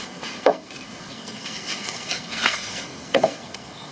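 Wooden boards being set down on a chipboard base and against each other: four sharp wooden knocks, the loudest less than a second in, and a quick pair near the end.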